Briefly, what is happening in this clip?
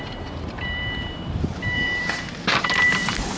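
Subaru Impreza WRX STI being started: first clicks and a dashboard warning chime beeping in short tones.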